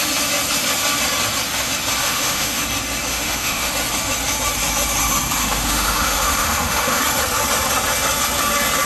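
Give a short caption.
Vintage 1938 vertical band sawmill running, its blade ripping lengthwise through a log as the carriage feeds it.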